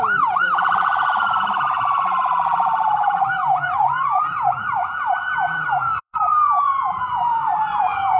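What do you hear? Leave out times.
Several police car sirens sounding at once, overlapping a fast yelp with slower rising-and-falling wails.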